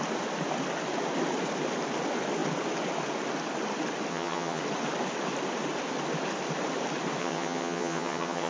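A small stream running steadily: an even rush of moving water that holds level without a break.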